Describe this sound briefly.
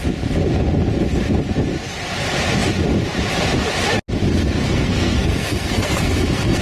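Wind buffeting the microphone.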